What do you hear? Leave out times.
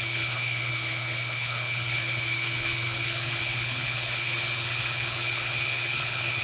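Slugger magnetic drill's motor running under load as an annular cutter bores through steel plate.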